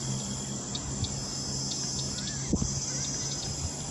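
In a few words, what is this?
insects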